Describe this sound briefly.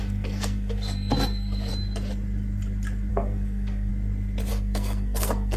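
Soft, scattered dabs and light taps of a silicone pastry brush spreading egg wash over pastry and dipping into a small bowl, over a steady low hum.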